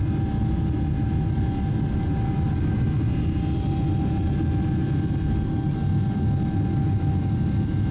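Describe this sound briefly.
Boeing 777-300ER's GE90-115B turbofan engines at takeoff thrust, heard from inside the cabin: a loud, steady rumble with a thin steady whine over it, through the takeoff roll and liftoff.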